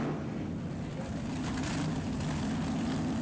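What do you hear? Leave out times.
Scarab 38 KV offshore powerboat's engines running at speed: a loud, steady drone.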